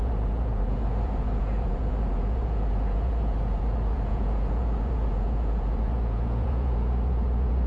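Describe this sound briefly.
A Cessna light aircraft's piston engine and propeller drone steadily, heard inside the cabin.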